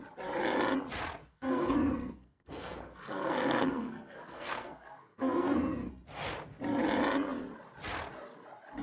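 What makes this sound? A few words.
big cat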